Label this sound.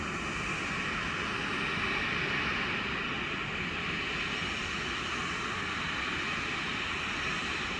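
jet engine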